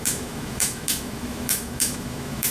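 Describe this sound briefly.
A retractable ballpoint pen clicked over and over.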